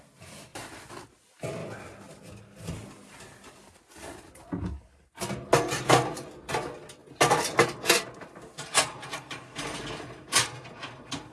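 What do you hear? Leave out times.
Irregular metallic clanks and knocks of a stainless steel WinnerWell wood stove and its stovepipe sections being handled and fitted together.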